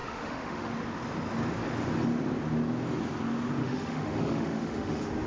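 Perley A. Thomas 900-series streetcar running with a steady low mechanical hum that grows louder about one and a half seconds in.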